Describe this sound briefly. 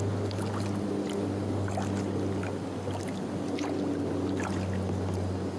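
Kayak paddling on calm water: small splashes and drips from the paddle, heard as scattered light ticks.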